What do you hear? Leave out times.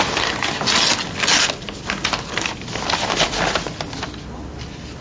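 A paper envelope being torn open and its paper rustled.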